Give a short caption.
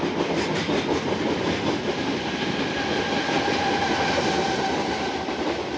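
Diesel-hauled freight train passing close beneath.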